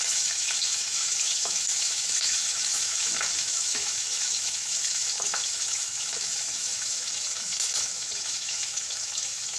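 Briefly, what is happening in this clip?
Hot oil sizzling in a non-stick kadhai as sesame seeds, mustard seeds, green chillies and curry leaves fry for a tempering, stirred with a wooden spatula. Occasional sharp clicks over the steady sizzle.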